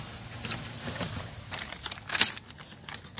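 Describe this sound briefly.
Clear plastic bag and cardboard box packaging crinkling and rustling as parts are handled and unwrapped, with a few sharper crackles.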